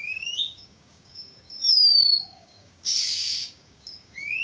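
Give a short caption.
Oriental magpie-robin calling.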